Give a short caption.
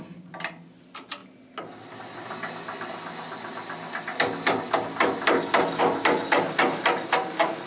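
VGS-20 seat-and-guide machine spinning a bowl-hog cutter into a big block Chevy cylinder head's intake bowl, rough-cutting metal.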